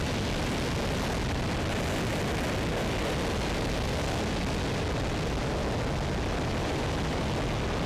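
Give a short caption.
An RS-25 liquid-hydrogen/liquid-oxygen rocket engine firing on a test stand during a static hot-fire test: a loud, steady, unbroken rush of noise that holds constant throughout.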